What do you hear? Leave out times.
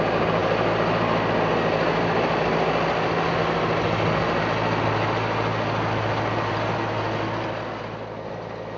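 Claas Arion 410 tractor's four-cylinder diesel engine working steadily under load as it pulls a reversible plough through the ground.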